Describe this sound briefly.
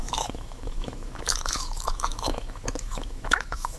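Close-miked eating sounds: sparse, soft wet chewing and mouth clicks while durian flesh is eaten.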